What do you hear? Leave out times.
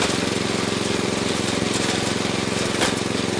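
Riding lawn mower engine running steadily as the mower drives along, heard close up from its hood, with a few sharp clicks scattered through.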